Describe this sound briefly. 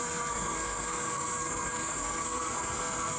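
Nova DVR XP wood lathe's direct-drive variable-reluctance motor running with a steady electric whine as its speed is stepped up on the keypad.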